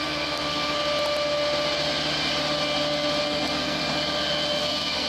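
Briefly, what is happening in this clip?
Hi-rail truck with a Hino cab coming along the rails.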